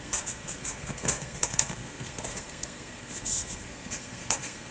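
Felt-tip marker writing on paper: a string of short, irregular scratchy strokes as letters are drawn.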